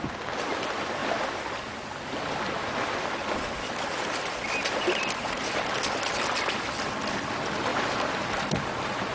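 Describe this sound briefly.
Water lapping and sloshing against a small boat's hull, a steady splashy hiss with scattered sharp ticks and taps.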